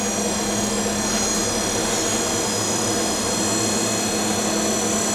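Steady machine drone in a forge workshop: a constant rushing noise with a low hum and several steady high whines, like a blower or extraction fan running. About five seconds in comes a brief noisy scrape.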